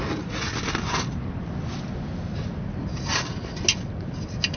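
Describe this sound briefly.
Rasping scrapes of a ferro rod being struck to light an alcohol stove, coming in runs of strokes.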